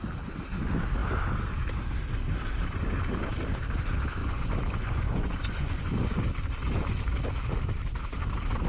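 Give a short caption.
Wind buffeting the action camera's microphone, mixed with a Specialized Kenevo SL e-mountain bike's tyres rolling over loose gravel and the bike clicking and rattling over the rough trail.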